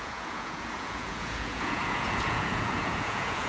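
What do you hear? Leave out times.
Road traffic: lorries and cars driving past, their engines and tyres swelling and fading several times. The sound changes abruptly a few times where one recording ends and another begins.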